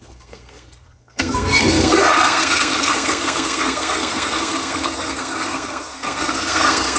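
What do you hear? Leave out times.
American Standard Madera commercial toilet flushed by its chrome flushometer valve.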